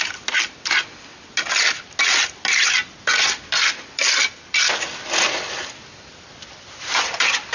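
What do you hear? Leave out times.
Hard objects repeatedly clinking and scraping against each other: many short, sharp knocks.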